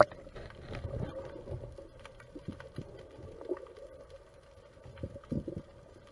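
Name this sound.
underwater diving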